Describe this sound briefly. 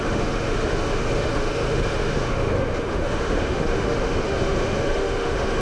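Kawasaki Versys 650's parallel-twin engine running on the move, over steady low wind and road rumble.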